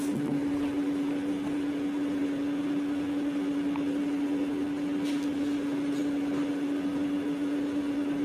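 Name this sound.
machine hum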